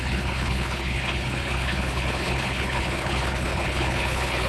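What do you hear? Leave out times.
JCB 3DX backhoe loader's diesel engine running steadily as the backhoe digs and loads soil, with a thin whine that comes and goes.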